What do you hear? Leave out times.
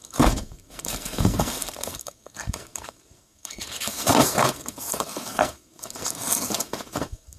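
Cardboard boxes of fireworks being handled and shuffled in a carton, with plastic wrapping crinkling.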